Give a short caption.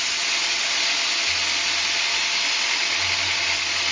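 Band sawmill running steadily, its band saw blade cutting through a large log.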